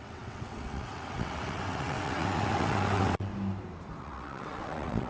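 Road vehicle noise swelling steadily for about three and a half seconds, then cut off abruptly and followed by quieter traffic-like noise with a few low thumps.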